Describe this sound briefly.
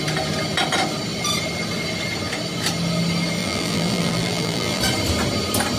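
Scattered metal clanks and knocks as a heavy steel truck drive shaft is set into a large lathe chuck, over a low hum that comes and goes.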